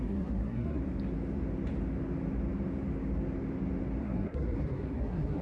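Steady low mechanical hum with a couple of held tones; after a brief dip about four and a half seconds in, the tones shift slightly.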